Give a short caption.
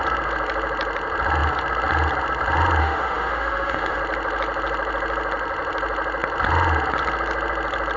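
Motorcycle engine idling while stopped in a heavy downpour, under a steady hiss of rain.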